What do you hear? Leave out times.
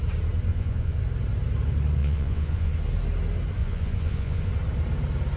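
Alexander Dennis Enviro 400 MMC double-decker bus in motion, heard from inside.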